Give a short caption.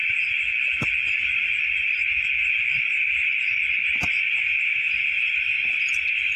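Steady, unbroken chorus of crickets filling the night air, with a few faint clicks or knocks.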